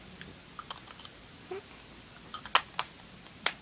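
A few small, sharp clicks and taps from something being handled: faint ones at first, then four louder clicks in the second half.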